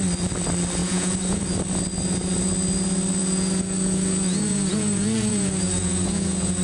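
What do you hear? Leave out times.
Electric motors and propellers of a small FPV drone, recorded on its own onboard camera.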